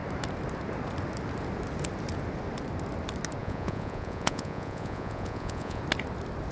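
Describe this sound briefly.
Small wood campfire crackling with sharp, irregular pops over a steady outdoor hiss.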